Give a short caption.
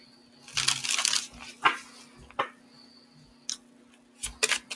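A deck of oracle cards being shuffled by hand.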